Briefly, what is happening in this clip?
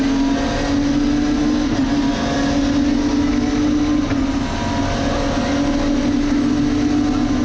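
BMW E30 rally car's engine heard from inside the cabin, held at high revs under full throttle.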